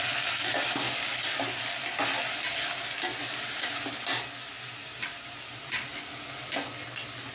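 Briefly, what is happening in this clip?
Rice, green peas, tomato and spice powders tipped into hot oil tempering in a steel pot, sizzling as they hit the oil, and stirred with a metal spoon that clicks and scrapes against the pot.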